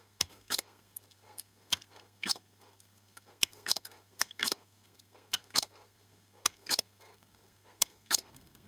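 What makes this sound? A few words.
desoldering pump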